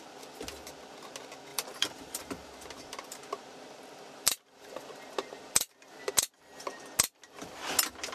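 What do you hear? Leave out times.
Pneumatic 23-gauge pin nailer firing 25 mm pins into the glued mitred corners, each shot a sharp snap.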